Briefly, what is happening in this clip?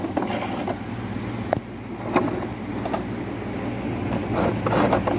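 Cloth rustling and rubbing as the fabric is handled and drawn from under a portable sewing machine's presser foot, with scattered light clicks in a few clusters, over a steady low hum.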